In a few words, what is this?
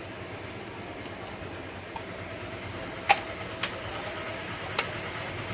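screwdriver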